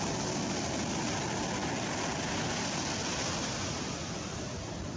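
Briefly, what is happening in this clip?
Steady rushing noise of surf breaking on a beach, mixed with wind.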